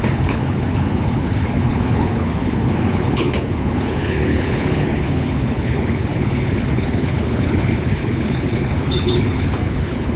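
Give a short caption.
Busy street ambience: a steady rumble of road traffic, with occasional sharp clicks and knocks.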